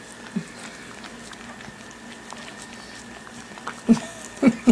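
A mother dog licking a week-old puppy to clean it, with faint wet lapping, then a few short squeaks from the newborn puppy about four seconds in.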